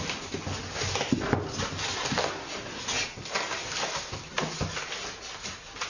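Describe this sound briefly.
Packaging being handled: a plastic bag crinkling and foam rubbing as a bagged power cord and plug are worked out of a polystyrene insert in a cardboard box, with steady crackling and small clicks throughout.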